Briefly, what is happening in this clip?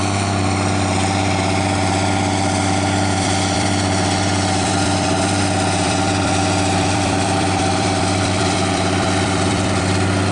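Straight-piped Claas Axion tractor's diesel engine running under steady load while pulling a cultivator, a loud, steady exhaust note.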